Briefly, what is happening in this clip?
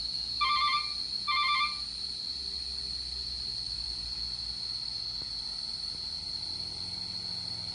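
Diesel engine of a Mitsubishi HDL136PS self-loader truck running as the truck drives away, its rumble slowly fading. A steady high whine runs throughout.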